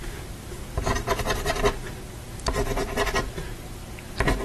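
A coin scratching the latex coating off a lottery scratch-off ticket on a wooden table, in short bursts of quick strokes with brief pauses between them as each number spot is uncovered.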